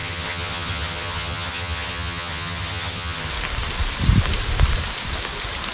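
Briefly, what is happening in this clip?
Heavy rain falling, a steady even hiss.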